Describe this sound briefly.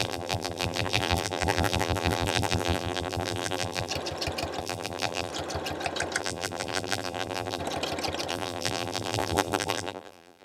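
Sewing machine stitching rapidly and evenly while free-motion quilting, with the needle hammering through the layered fabric under a hopping free-motion foot.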